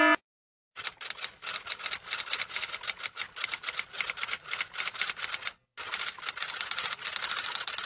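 An alarm beeping in short, even pulses, the last two at the start, then after a brief pause a typewriter's keys clattering in a fast, uneven run of strikes, with one short break about two-thirds of the way through.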